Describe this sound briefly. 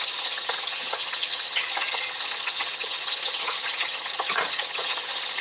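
Breaded onion rings deep-frying in hot oil.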